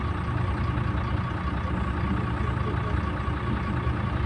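Güleryüz Cobra GD-272 city bus engine running steadily: a constant low drone with a thin steady high tone above it.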